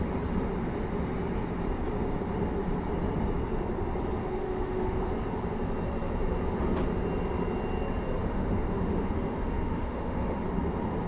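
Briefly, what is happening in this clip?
JR Hokkaido 733 series electric multiple unit running at speed, heard from inside the car: a steady rumble of wheels on rail.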